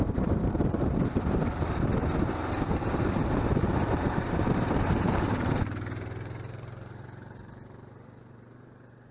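Kawasaki KLR650's single-cylinder engine running while riding, mixed with heavy wind rush on a helmet-mounted microphone. About five and a half seconds in this cuts to a motorcycle engine heard from the roadside, its steady tone fading away evenly as the bike rides off.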